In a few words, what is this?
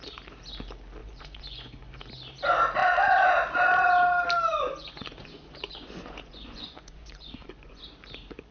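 rooster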